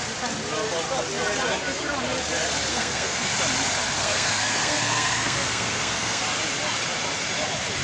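Cars passing slowly on a wet street, their engines a low hum that grows louder around the middle as one goes by close. People are talking in the background.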